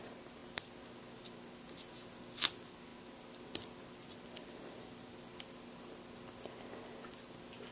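Scattered small clicks and taps of chipboard letter stickers being peeled from their backing sheet and pressed down onto cardstock, a few sharp ones a second or so apart.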